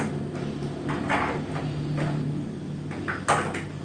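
Hands handling the plastic casing and parts of a Panasonic wall-mounted split AC indoor unit, giving a series of short knocks and clicks. The loudest is a cluster of clicks a little past three seconds in. A steady low hum runs underneath.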